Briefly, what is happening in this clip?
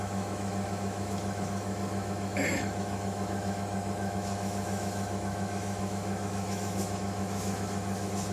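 Prawn curry sizzling in a pan over a gas burner.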